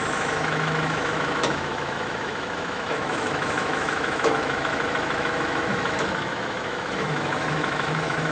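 Kubota MX4800 tractor's diesel engine idling steadily while the loader's hydraulics tilt the bucket side to side, with a few faint clicks along the way.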